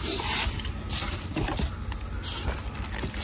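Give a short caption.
Scattered handling noises: a plastic bag rustling and several sharp clicks and knocks of copper fittings and tools, over a steady low rumble.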